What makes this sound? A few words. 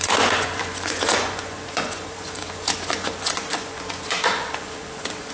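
car door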